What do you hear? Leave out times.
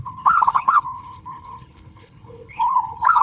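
Zebra dove (perkutut) singing.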